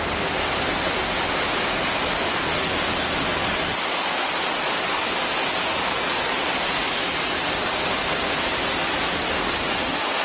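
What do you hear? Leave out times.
Steady loud rush of wind buffeting the microphone, mixed with the rolling noise of a moving passenger train, heard out of an open coach window.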